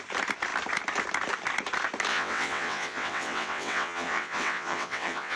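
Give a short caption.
A crowd applauding.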